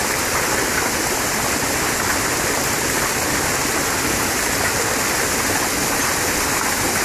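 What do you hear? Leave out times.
Steady rush of splashing water pouring from a wooden log flume into a stream.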